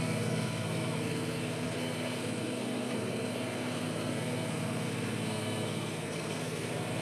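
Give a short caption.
Sludge-drying plant machinery running: a steady mechanical hum and whir from motors and pumps, with a low drone that shifts a little in pitch now and then.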